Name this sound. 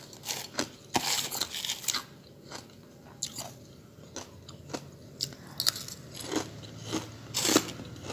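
ice chewing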